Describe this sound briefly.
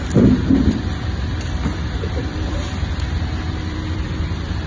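Steady low background hum.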